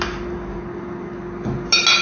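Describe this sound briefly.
Metal spoon knocking against the side of a stainless steel cooking pot while stirring white beans into tomato sauce.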